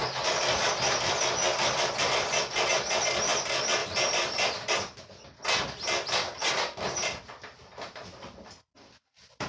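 Red air hose being pulled out from a wall-mounted hose reel: a steady, rapid clicking rattle for about five seconds, then in short spurts as the pulling stops and starts.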